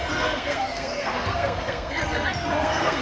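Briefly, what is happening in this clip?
A basketball game in a school gym: a ball being dribbled on the hardwood floor, with frequent short sneaker squeaks and constant spectator chatter.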